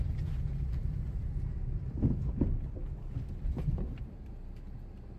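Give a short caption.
Car engine running at idle, heard from inside the cabin as a steady low rumble that slowly eases off.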